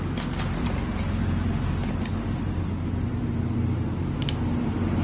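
A microSD card's card-and-plastic retail packaging being peeled and torn open by hand, with a few short crackles, over a steady low motor hum.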